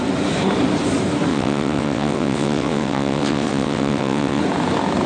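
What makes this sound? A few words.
spinal joint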